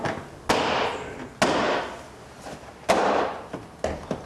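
Hand blows on a Toyota Sequoia's plastic front-door trim panel, knocking its retaining pins home into the door. There are three loud, sharp bangs, each with a short ringing decay: under a second in, at about a second and a half, and at about three seconds. Lighter knocks and clicks fall between them.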